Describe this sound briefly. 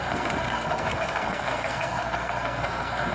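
Massey Ferguson tractor's diesel engine running steadily under load while its rotary tiller churns through dry soil, with scattered knocks from clods.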